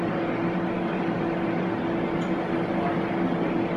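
Steady low hum of laboratory equipment and ventilation, with two constant low tones and no distinct clicks or knocks.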